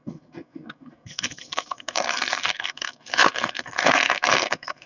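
Foil wrapper of a Tier One baseball card pack being torn open and crinkled by hand. A few faint ticks come first, then the crinkling starts about a second in, with its loudest rips near the end.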